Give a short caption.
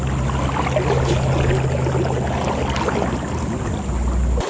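River current rushing over a shallow riffle: a steady noise of moving water.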